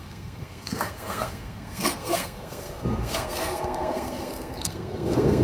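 Kitchen knife cutting raw fish into pieces on a wooden board, with several sharp strokes of the blade against the board. A louder, steadier noise comes in near the end.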